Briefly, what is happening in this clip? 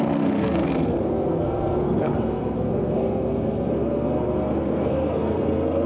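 Sportbike engine, the Yamaha R1's inline-four, heard from the riding position while riding in traffic.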